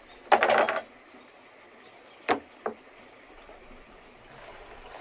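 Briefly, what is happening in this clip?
A brief loud crackling rustle.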